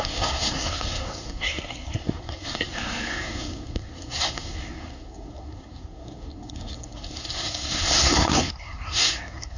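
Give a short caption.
A Doberman's breathing and panting between scattered short noises.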